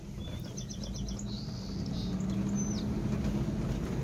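Car engine and road noise as a steady low hum inside the cabin while driving slowly. A bird chirps over it in the first three seconds: a quick trill of about six high pips, a short high note, then a falling whistle.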